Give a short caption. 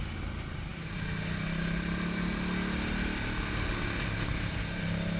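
Motorcycle ride heard from a helmet-mounted camera: wind rushing over the microphone with the engine running underneath.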